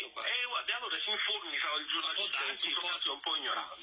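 Only speech: men talking in Italian over a telephone line in a radio interview, with the thin sound of a phone call.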